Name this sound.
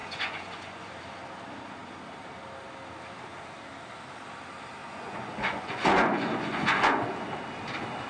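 rock dumping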